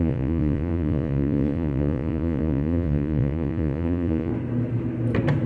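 Steady low machine hum filling a small room, with a couple of light clicks near the end as tarot cards are handled.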